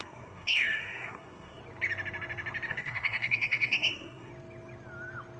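Whistling kite calling: one long falling whistle, then a fast run of about twenty short notes that climb in pitch and grow louder before stopping abruptly.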